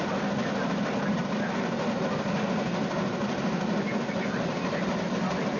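Three-truck Shay geared steam locomotive No. 6 working under load, heard from its front end: its rapid exhaust beats and running gear merge into one steady, unbroken noise.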